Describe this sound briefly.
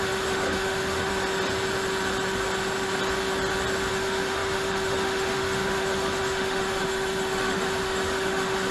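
Electric motor and propeller of an AXN Clouds Fly RC plane running steadily in flight, heard from the onboard camera.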